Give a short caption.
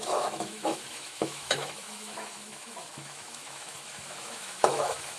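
Spice paste sizzling in hot oil in a metal kadai on a gas stove, the sizzle growing gradually louder.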